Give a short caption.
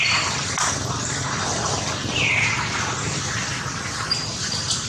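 Birds chirping.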